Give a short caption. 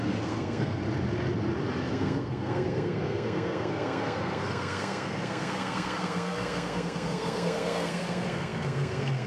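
A pack of small winged sprint cars racing on a dirt oval, their engines running at high revs in a continuous, wavering drone.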